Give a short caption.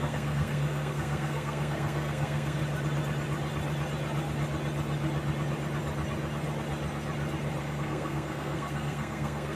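Large band sawmill running with a steady low hum as its vertical band blade saws through a giant log.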